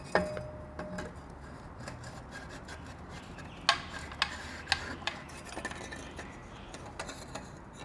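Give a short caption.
Scattered metal clinks and taps with rubbing as a slip-on exhaust muffler is worked onto a motorcycle's mid-pipe and its clamp is handled.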